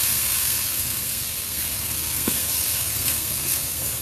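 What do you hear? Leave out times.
Spice paste frying in a wok with a steady sizzle as it is stirred and scraped with a wooden spatula.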